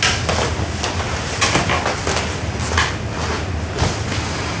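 Handling noise: rustling and light knocks as hands move tools about on a glass sheet, with one sharp click near the end.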